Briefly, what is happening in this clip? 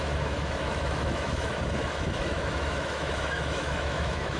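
CAT D5K XL bulldozer's diesel engine running steadily under load as it pushes soil with its blade.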